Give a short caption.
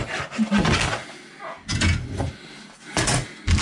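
Plastic model-kit sprues being handled and set down on a cutting mat: irregular light clicks and clatters of hard plastic, mixed with the crinkling of a clear plastic parts bag.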